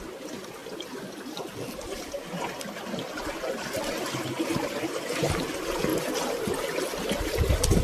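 Shallow mountain stream trickling and splashing over rocks, growing louder through the clip. A low rumble joins near the end.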